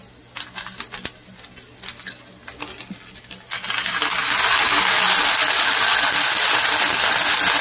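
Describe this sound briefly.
Brussels sprouts sizzling in a hot frying pan as they sauté with balsamic vinegar.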